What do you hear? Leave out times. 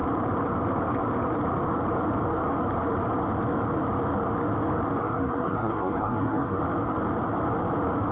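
Steady, loud rumble of wind and road noise picked up by a bicycle-mounted action camera riding at speed in a group.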